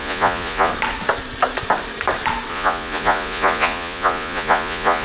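Celluloid-type table tennis balls clicking sharply off the table and bat in quick, uneven succession, about three to four hits a second, during forehand push practice fed by a ball machine.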